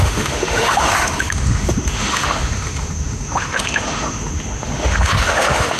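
Water sloshing and lightly splashing around a person wading waist-deep in chest waders, with a brief thump at the start.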